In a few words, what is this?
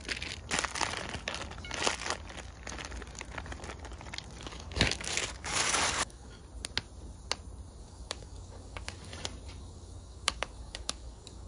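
crinkling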